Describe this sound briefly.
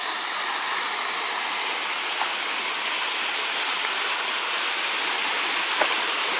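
Steady rushing of running water, growing steadily louder as it is approached.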